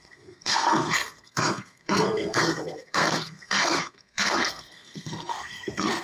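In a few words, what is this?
ladle and wok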